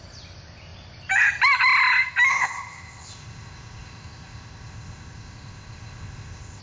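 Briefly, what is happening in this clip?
Red junglefowl rooster crowing.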